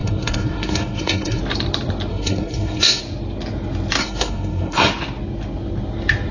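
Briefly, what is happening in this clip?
Cooked blue swimmer crabs handled in a stainless steel sink: scattered clicks and cracks of shell and legs being pulled apart and knocking on the metal.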